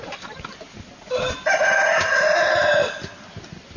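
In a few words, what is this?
rooster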